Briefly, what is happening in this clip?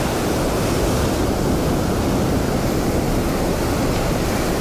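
Ocean surf breaking and washing in over the shallows in foam, a steady loud rush of water.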